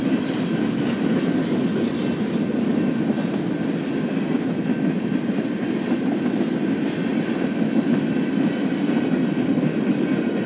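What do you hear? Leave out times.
BNSF manifest freight train rolling past, a steady rumble of steel wheels on rail with scattered clicks as the wheels cross rail joints and a faint high whine over it.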